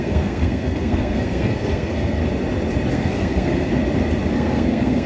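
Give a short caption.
Loaded container flat wagons of a long freight train rolling steadily past at close range: a continuous low rumble of wheels on rail with scattered clicks.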